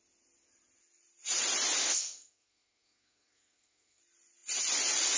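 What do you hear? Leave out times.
Prestige pressure cooker venting steam past its weighted whistle valve in three hissing bursts.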